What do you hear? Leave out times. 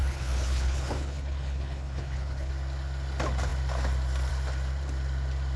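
Dyna SC-16 firewood processor running, its engine holding a steady low drone.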